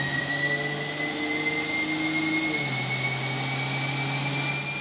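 Nissan GT-R's twin-turbo 3.8-litre V6 running steadily on a chassis dyno at light load. The engine note drops a step about three seconds in, like an upshift, and a high whine rises slowly as speed builds. It runs smoothly on a fuel of about 62% ethanol while still on its 93-octane tune.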